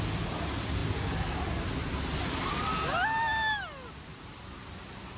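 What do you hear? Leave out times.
Rushing water of a flash-flood ride effect, a torrent gushing down and splashing over the ride tram.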